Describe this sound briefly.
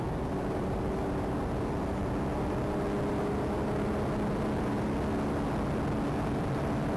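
Lotus Evora's V6 pulling hard in a high gear, heard inside the cabin over heavy wind and road noise. It is loud and steady, and its pitch climbs slowly as the car gains speed at well over 200 km/h.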